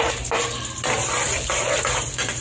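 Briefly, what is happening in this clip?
Chopped onion sizzling in hot oil in an aluminium pot, with a steady high hiss.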